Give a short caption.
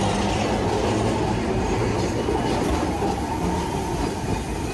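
Old Alexandria electric tramcar rolling on its rails: a steady rumble of steel wheels on the track with a few sharp clicks.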